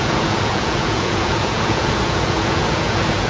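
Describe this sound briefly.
Steady whooshing fan noise with a constant low hum underneath, unchanging throughout.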